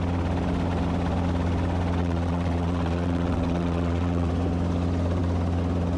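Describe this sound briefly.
Light helicopter in flight, heard from inside the cockpit: a steady, unchanging drone of rotor and engine with a deep hum.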